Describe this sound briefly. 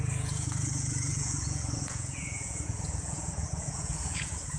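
A steady, high-pitched insect drone.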